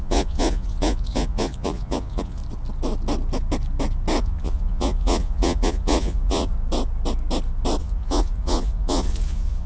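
European hedgehog snuffling as it forages, a fast, even run of short sniffing puffs, about three to four a second, that stops near the end.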